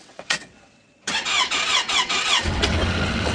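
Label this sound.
UTV engine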